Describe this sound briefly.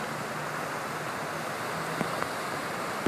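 Cars and trucks ploughing through deep flood water on a freeway: a continuous rushing splash of water spray mixed with traffic noise.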